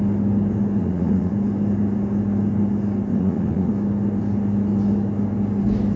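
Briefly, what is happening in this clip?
Steady electrical hum from running kitchen machinery: an even low drone with no change in pitch. A few faint light clicks and taps sound over it.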